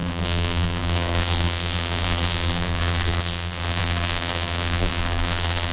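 Open-air background noise: a steady low rumble with a faint high hiss. A short, louder hiss comes a little past halfway.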